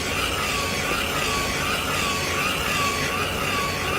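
Small DC gear motor turning the padfoot drum of an RC-converted Bruder CAT toy soil compactor, running with no load: a steady whine with gear noise, wavering in pitch about twice a second.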